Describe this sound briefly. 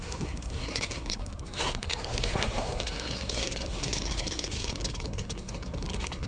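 Hands fumbling right against the camera microphone: rustling and knocking, with many irregular sharp clicks.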